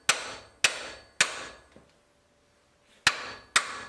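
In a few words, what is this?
hammer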